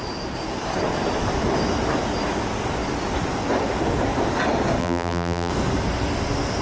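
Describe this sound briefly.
Distant Boeing 737-800 CFM56 jet engines on approach and touchdown.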